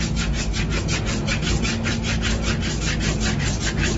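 Watercolour pencil scribbling on paper: faint, quick, even back-and-forth shading strokes.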